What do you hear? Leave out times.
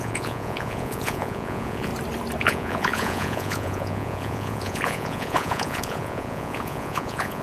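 Kayak paddling: water dripping, trickling and splashing off the paddle blades with each stroke, with small clicks along the hull.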